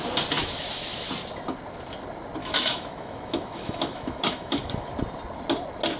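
Popcorn popping in the kettle of a movie-theatre-style popcorn machine: irregular sharp pops and clicks, sparse at first and coming more often, and louder, in the second half.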